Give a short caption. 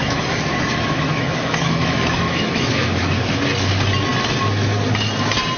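Manx Electric Railway electric tramcar and its open crossbench trailer passing close by: steel wheels clicking over the rail joints over a low, steady motor hum.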